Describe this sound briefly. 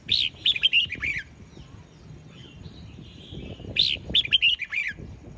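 Caged red-whiskered bulbul singing.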